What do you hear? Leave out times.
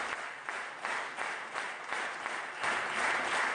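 Theatre audience applauding a concert.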